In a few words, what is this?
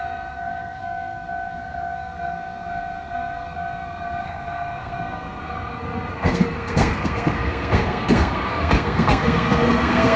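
train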